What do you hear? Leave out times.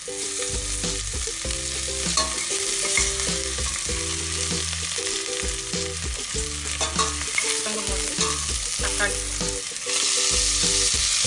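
Chopped onions and curry leaves frying in oil in a stainless steel pot, sizzling steadily, while a slotted metal spoon scrapes and clinks against the pot as they are stirred.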